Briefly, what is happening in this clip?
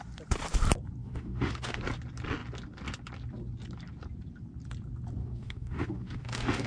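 Irregular crackling and clicking over a steady low hum.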